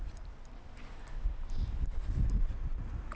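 Wind rumbling on the microphone, loudest around the middle, mixed with water splashing as a large hooked pike thrashes at the surface close to the bank.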